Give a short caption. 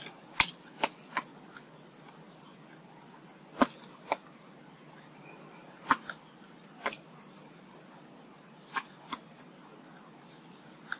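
Small birds feeding at a garden feeder: sharp, irregular pecking taps and clicks, with a few short, high chirps now and then.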